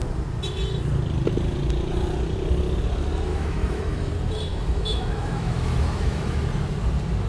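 Steady rumble of passing road traffic, with motorcycle and car engines, and a few short high-pitched tones about half a second in and again about four and a half seconds in.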